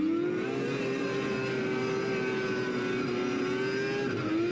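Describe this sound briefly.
Yamaha SRX 700's three-cylinder two-stroke snowmobile engine under way, the revs easing down.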